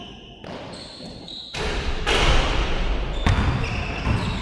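Basketball bouncing and sneakers squeaking on a gym floor, with scattered knocks and a louder noisy stretch about two seconds in.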